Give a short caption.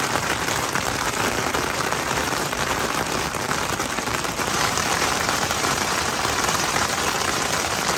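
Steady rain falling, a dense even patter.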